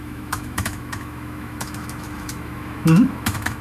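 Sparse keystrokes on a computer keyboard: single taps spread out, then a quicker cluster near the end, over a faint steady hum. About three seconds in, a short voiced sound rising in pitch, like a brief 'hm', is the loudest sound.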